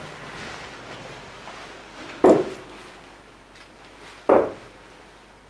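Two darts striking a Unicorn Eclipse bristle dartboard, about two seconds apart, each a short sharp impact.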